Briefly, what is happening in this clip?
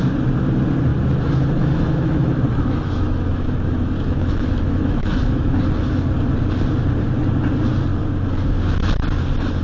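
Mercedes-Benz Citaro city bus engine running, its pitch shifting a few times, with a faint rising whine and frequent rattling.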